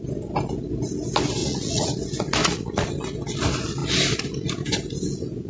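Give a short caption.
Fingers handling and sliding over a cardboard phone box.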